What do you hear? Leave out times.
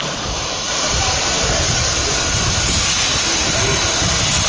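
LMS Ivatt Class 2MT steam locomotive No. 46512 hissing steam steadily, with an uneven low rumble beneath.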